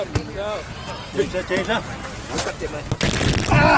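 A volleyball struck by hand: a faint slap shortly after the start and a loud, sharp slap about three seconds in, with players' voices faint in the background.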